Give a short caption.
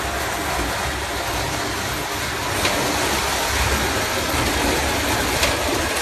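Prewar Lionel O gauge electric-type toy locomotive running on tinplate track while hauling freight cars. It makes a steady mechanical running noise with scattered clicks from the wheels on the rails.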